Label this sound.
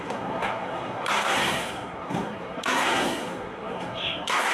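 nail gun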